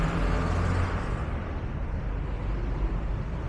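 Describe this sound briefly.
Street traffic: a steady hum of motor vehicles.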